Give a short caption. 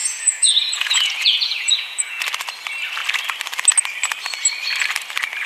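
Small songbirds singing and calling throughout, busy and overlapping, with faint repeated very high notes. Short sharp splashes come in among them as goldcrests and firecrests bathe in shallow water.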